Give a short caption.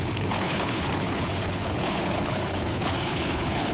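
A pack of racing quads (ATVs) riding past, many engines running together, loud and steady.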